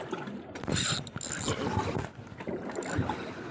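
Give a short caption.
Spinning fishing reel being handled, giving irregular clicks and rattles over steady background noise.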